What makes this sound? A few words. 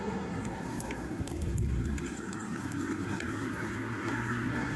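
traffic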